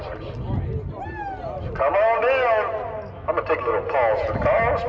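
A man's voice talking over a low background rumble.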